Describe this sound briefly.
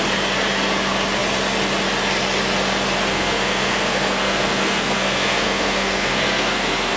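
Combilift four-way forklift running with a steady engine and hydraulic hum.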